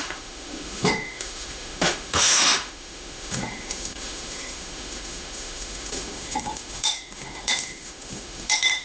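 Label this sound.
knife chopping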